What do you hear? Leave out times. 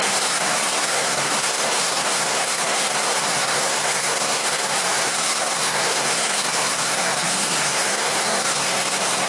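Heavy thunderstorm rain pouring down, a loud, steady, dense hiss.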